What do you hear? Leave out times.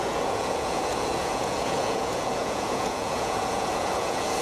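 Diesel passenger train pulling into a station and running slowly along the platform with a steady rumble.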